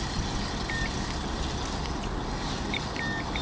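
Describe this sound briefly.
Steady wind rumble on the microphone.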